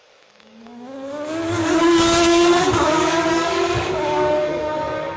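An engine-like hum with a rushing whoosh: it rises in pitch as it swells over about two seconds, holds its loudest for a moment, then slowly fades out.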